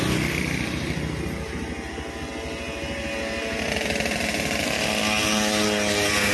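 A small motor vehicle's engine running close by, its pitch and loudness rising to a peak about five and a half seconds in, then easing slightly.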